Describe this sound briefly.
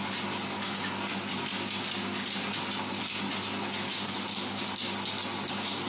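Reef aquarium equipment: a steady low pump hum over a hiss of moving water.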